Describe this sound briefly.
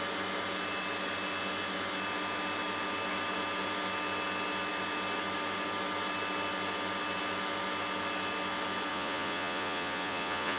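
Steady whirring hum of an electric appliance motor, holding an even pitch with several fixed whining tones.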